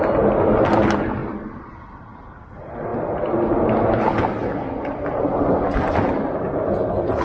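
Wind gusting against the microphone: a rough rushing noise that swells, drops away about two seconds in, then rises again and holds.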